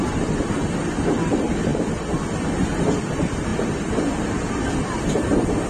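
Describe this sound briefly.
Steady rumble of a moving Indian express passenger train heard from aboard a coach, with wind buffeting the microphone.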